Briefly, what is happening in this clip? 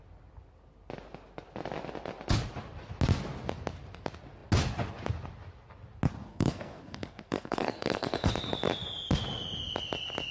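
Fireworks going off: irregular sharp bangs with crackling between them, and three long whistles falling in pitch.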